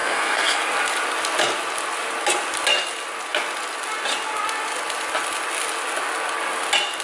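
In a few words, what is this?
frying pan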